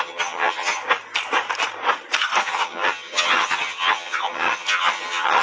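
Refrozen block ice coated in matcha powder being bitten and chewed close to a clip-on microphone: rapid, irregular sharp crunches, several a second.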